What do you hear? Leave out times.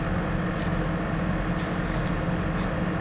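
Steady machine hum made of several even tones, with a few faint clicks.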